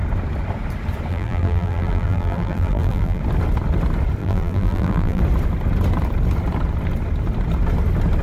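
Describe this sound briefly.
A vehicle driving along a dirt road: a steady low rumble of engine and tyres, with wind buffeting the phone's microphone through an open window.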